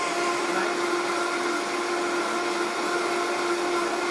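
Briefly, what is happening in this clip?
Vitamix blender running on high with a steady motor whine, blending a bunch of parsley into grapeseed oil. It is run this hard on purpose so that the friction heats the oil to make parsley oil.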